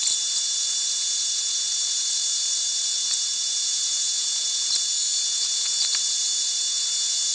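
Milling machine end mill cutting into a metal workpiece: a steady high-pitched whine with a few faint scattered ticks.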